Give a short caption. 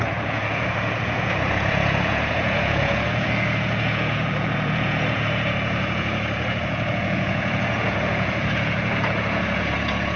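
John Deere 5310 tractor's three-cylinder diesel engine running steadily as it drives a rotavator through flooded paddy mud.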